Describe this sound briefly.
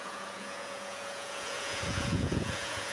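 Bosch Serie 4 canister vacuum cleaner running: a steady motor whine over a rush of air.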